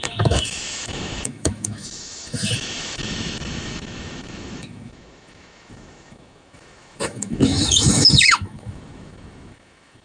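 Handling noise picked up by an open video-call microphone: a quick run of sharp clicks in the first two seconds, then a loud scraping, rustling burst with a short falling squeak about eight seconds in.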